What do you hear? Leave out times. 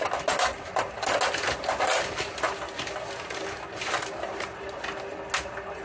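Irregular clicks, taps and rattles of hands working electrical wires and small metal parts at the top of an electric water heater.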